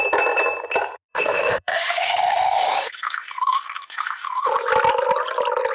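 Drink-making sounds in short cut-together bits: a steel muddler clicking and ringing against a tall glass over pomegranate seeds, then liquid splashing as it is poured over ice into the glass.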